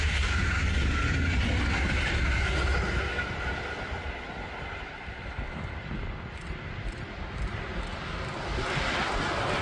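Electric-locomotive-hauled passenger train running past with a heavy rumble and a steady high whine, fading to a quieter stretch about four seconds in. A second electric-hauled passenger train then approaches, growing louder near the end.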